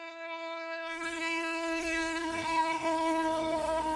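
An Indian Railways electric locomotive's horn sounds one long, steady note over the rumble of the passing train. It grows louder and dips slightly in pitch near the end.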